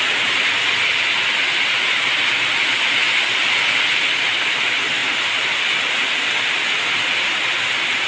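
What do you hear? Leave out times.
Rain falling steadily: an even hiss that neither builds nor fades.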